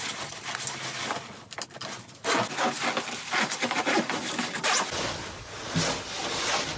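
Zipper of a puffer jacket being zipped up in a series of short pulls, the strongest pulls coming in the first half.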